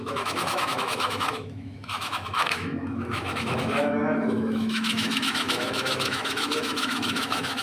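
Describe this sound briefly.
Sandpaper rubbed rapidly back and forth on a copper refrigerator pipe, scraping it clean at the gas-charging valve joint to get it ready for brazing. The scraping runs on with a few brief pauses.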